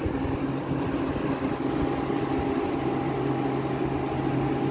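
Vintage Fedders window air conditioner running: its Rotorex rotary compressor gives a steady low hum with a faint higher tone over the even rush of the fan blowing air.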